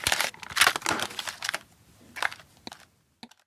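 Cardboard box of paint bottles handled in the hands: crackly rustling and scraping with sharp clicks for about two seconds, then a few separate taps and clicks. It cuts off abruptly about three seconds in.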